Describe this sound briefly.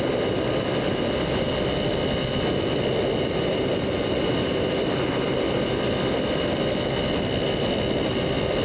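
Kawasaki KLX250SF's single-cylinder four-stroke engine running through a Muzzy aftermarket exhaust as the bike rides along, with steady wind rush. The engine note climbs gently a few times and dips briefly in between.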